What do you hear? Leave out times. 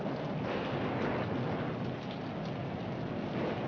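Thunderstorm on a film soundtrack: heavy steady rain with four loud thunder crashes.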